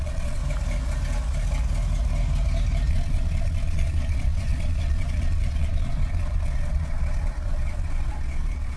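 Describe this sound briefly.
Kaiser Jeep M715 military truck's engine idling steadily.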